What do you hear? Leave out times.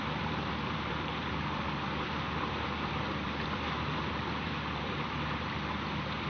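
A steady engine drone running at constant speed without change, a low hum under a continuous hiss.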